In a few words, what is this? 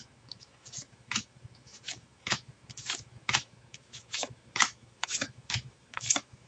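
trading cards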